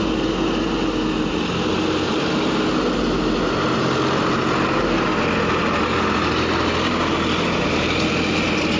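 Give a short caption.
Diesel engines of a JCB 3DX backhoe loader and a farm tractor running steadily as the tractor backs its trolley up beside the loader.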